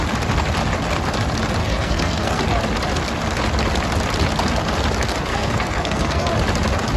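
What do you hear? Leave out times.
Steady rushing of water spray and sea around a pole-and-line tuna boat, over a low rumble, with many quick slaps and knocks as skipjack tuna are hooked and flung onto the deck one after another.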